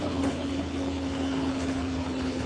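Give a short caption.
Steady running drone inside a moving passenger vehicle: a low hum with a single tone that slowly sinks in pitch over a wash of road-and-motor noise.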